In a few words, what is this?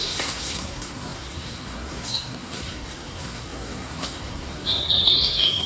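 songbird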